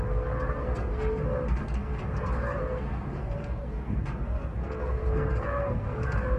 Unnamed Road, Nozakigō, Ojika, Kitamatsuura, Nagasaki, Japan - Whistling Fence at the Onset of a Typhoon
Nozaki Jima is uninhabited so the fences once used to keep wild boar away from the crops are not maintained and many lie rusted and twisted from the wind and rain. This was recorded at the onset of a typhoon so the wind was especially strong.